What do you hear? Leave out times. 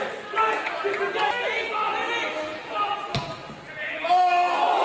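Shouting voices of players and spectators carrying across a football pitch.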